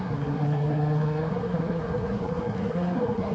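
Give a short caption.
Mayer MMAF800 air fryer running mid-cycle: its fan whirring steadily with a steady humming tone over it.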